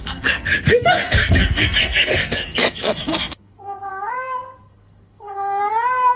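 A noisy stretch of sharp clicks and knocks with voices, then after a sudden cut two long, wavering cat meows, a cat sound played to the cats.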